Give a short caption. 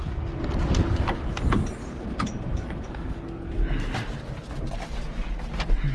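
Handling noises and knocks with a low rumble of wind and surroundings.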